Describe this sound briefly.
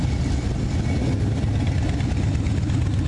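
Vehicle engines running steadily at low speed as cars roll slowly past, a continuous low rumble.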